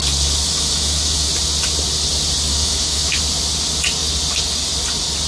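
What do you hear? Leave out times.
Eating sounds of noodles being chewed.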